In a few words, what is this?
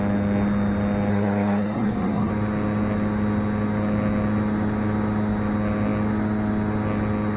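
electric motor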